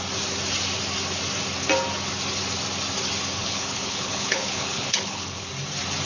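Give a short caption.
Catfish pieces with krachai and green peppercorns sizzling in a wok while a spatula stirs them, scraping and clacking against the pan now and then.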